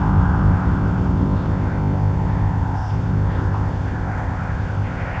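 A steady low engine hum under an even wash of outdoor noise, with no change in pitch or level.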